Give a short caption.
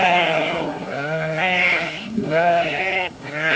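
Sheep bleating, several calls overlapping one another almost without a break.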